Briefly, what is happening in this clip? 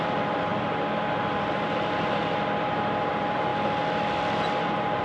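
Several EMD 567-engined diesel locomotives running hard while straining to restart a stalled heavy grain train on a steep grade.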